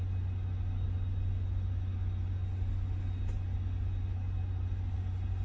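Steady low hum of background machinery, with no distinct tool or impact sounds above it.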